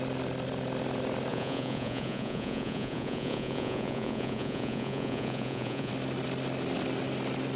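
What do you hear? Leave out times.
Pitts biplane's piston engine and propeller running steadily, heard from inside the cockpit with air rushing past.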